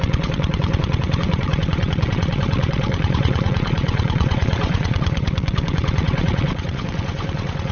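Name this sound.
engine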